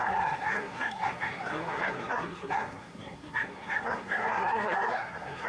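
Greyhounds in the starting boxes yelping and whining just before release, many short high calls overlapping one another.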